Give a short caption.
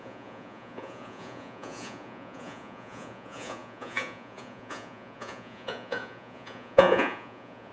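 A metal spoon clinking and scraping against a stainless-steel bowl and an aluminium pot as rice is scraped into the pot to fry with the beans. Light, irregular clinks.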